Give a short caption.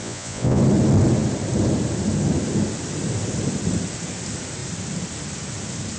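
Heavy rain pouring steadily in a thunderstorm.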